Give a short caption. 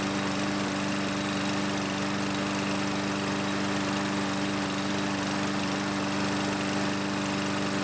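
Craftsman push mower's single-cylinder Briggs & Stratton OHV engine running at a steady speed of about 3000 RPM, with no change in pitch or level.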